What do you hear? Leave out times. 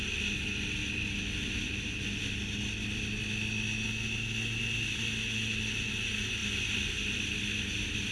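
Motorcycle engine running at a steady cruising speed under the rider, with wind noise and a constant high whine.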